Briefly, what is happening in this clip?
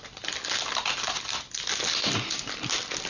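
Shiny snack wrapper of a wafer bar being handled and opened, crinkling and crackling irregularly.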